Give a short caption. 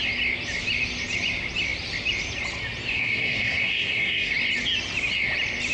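Continuous dense, high-pitched chirping of many small birds, with a faint low hum that comes and goes underneath.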